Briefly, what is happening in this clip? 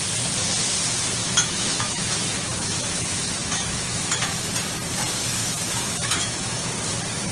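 Noodles, chicken and shrimp sizzling on a flat-top griddle over a steady low hum, with a few sharp clicks of metal spatulas against the griddle as the cook turns the food.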